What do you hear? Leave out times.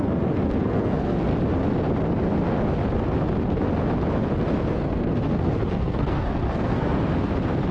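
Steady, loud rush of freefall wind buffeting the microphone of a skydiver's camera, unbroken throughout.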